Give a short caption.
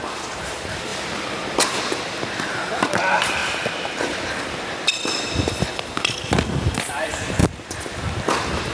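Tennis balls being struck by racquets and bouncing on an indoor hard court during a rally, a series of sharp irregular pops, with brief high squeaks of tennis shoes a few times.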